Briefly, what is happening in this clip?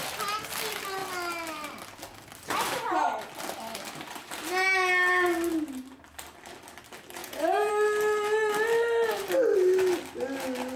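Children's voices calling out and vocalising without clear words, over the crinkle of plastic Doritos bags being torn open and shaken out.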